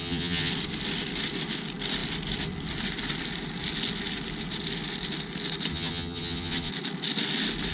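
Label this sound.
plastic bag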